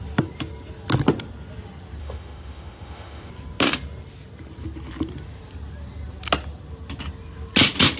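Metal parts and tools of a chainsaw being taken apart, clinking and knocking against each other and the bench: a few scattered sharp clacks, the loudest a double clank about 7.5 seconds in as a steel flywheel is set down in a metal parts tray.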